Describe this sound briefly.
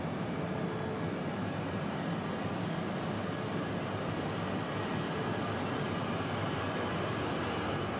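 Shinkansen train, an E6-series set coupled to an E5, rolling slowly along the station platform: a steady, even running noise of wheels on rail and motors.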